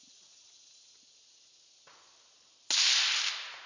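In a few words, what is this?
rifle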